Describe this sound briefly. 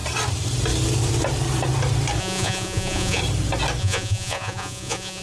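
Minced garlic and onion sizzling in melted margarine in an enamel pot, with a spatula scraping and clicking against the pot in quick, uneven stirring strokes.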